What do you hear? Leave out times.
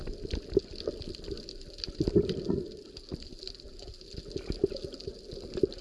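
Muffled water sloshing and gurgling heard from underwater, with a continual crackle of small clicks.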